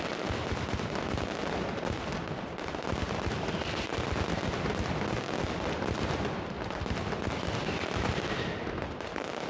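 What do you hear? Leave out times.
Mascletà firecrackers: strings of firecrackers hung on wires going off in a dense, continuous rattle of bangs.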